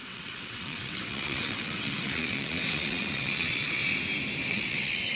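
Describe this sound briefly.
Jet airliner engines running.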